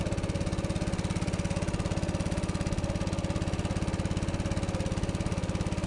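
Small engine of an outrigger fishing boat running steadily under way while trolling, with an even pulse.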